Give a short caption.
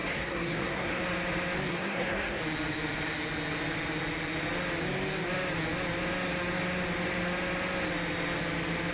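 X1-HD toy quadcopter's small electric motors and propellers whining loudly and steadily, heard close up through the drone's own onboard camera microphone.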